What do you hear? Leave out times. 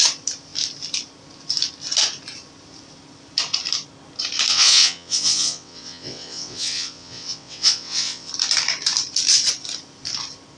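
Metal wire whisk clinking and scraping against a glass mixing bowl of chocolate cake batter topped with flour. A few light clinks come first.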